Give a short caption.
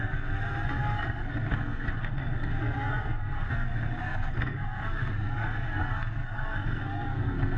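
Toyota MR2 autocross car's engine running hard at racing speed, its pitch repeatedly rising and dropping as it accelerates and eases off, over a steady rush of wind and tyre noise.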